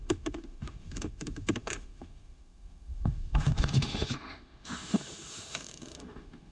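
Rod, spinning reel and boat handling noise while fighting a fish: a run of sharp clicks, then a cluster of heavy knocks about three and a half seconds in, then a high hiss lasting over a second.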